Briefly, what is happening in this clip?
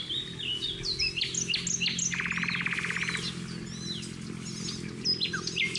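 Several wild birds singing and calling, overlapping.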